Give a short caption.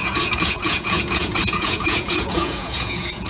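Wire whisk beating thick, boiling pastry cream in a metal saucepan, its wires scraping against the pan in quick, even strokes as the cream cooks through its minute at the boil.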